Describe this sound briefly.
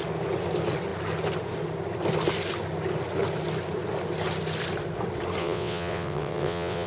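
Wind rushing over the microphone on open water.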